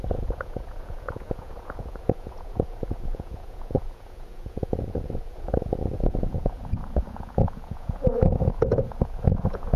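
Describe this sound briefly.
Bath water heard through a submerged waterproof camera's microphone.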